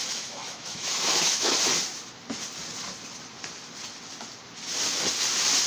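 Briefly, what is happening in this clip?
Rustling and crinkling of packaging as a taped cardboard shipping box is lifted and turned over, with plastic wrapping shuffled around it, in several louder bouts with small scraping clicks.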